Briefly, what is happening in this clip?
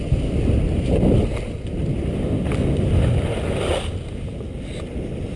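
Wind rumbling over a helmet-mounted camera's microphone as the wearer skis downhill, with the skis running over the snow.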